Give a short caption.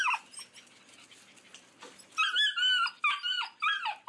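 Rough collie puppies whining and yipping: short, high-pitched falling calls in several bursts with quiet gaps between.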